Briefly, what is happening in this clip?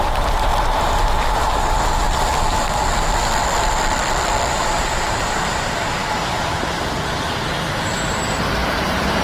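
Steady road noise of a bicycle ride in the rain: tyres hissing on wet pavement and air rushing past, with motor traffic on the road.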